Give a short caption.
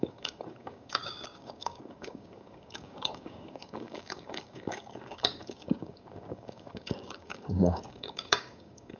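Close-miked chewing and mouth sounds of a man eating rice and banga stew, with a metal spoon clinking and scraping on the plate now and then. Short, irregular clicks run throughout.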